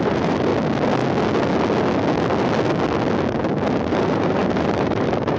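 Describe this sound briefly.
Wind buffeting the phone's microphone: a loud, steady rushing noise with no clear tone.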